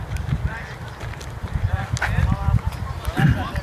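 Voices calling out across a baseball field between pitches, with a few faint sharp clicks.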